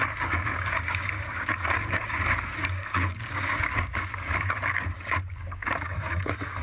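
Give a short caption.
Surf and whitewater rushing and splashing around a surfboard as it rides a wave, heard from a camera on the board's nose, with a steady low rumble under the hiss.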